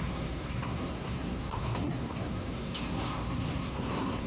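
A person chewing a mouthful of food with her mouth closed, faint, with a few small wet mouth clicks in the middle.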